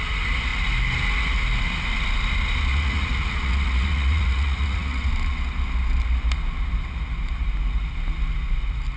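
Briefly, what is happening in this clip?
A truck driving, heard from a camera mounted on it.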